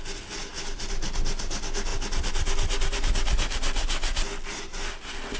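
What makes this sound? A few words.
brush scrubbing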